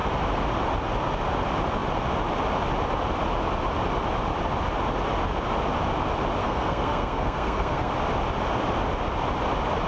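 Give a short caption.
Steady, loud rush of wind and engine noise from a weight-shift microlight trike in cruising flight, heard through a camera mounted on its wing, with wind blowing across the microphone.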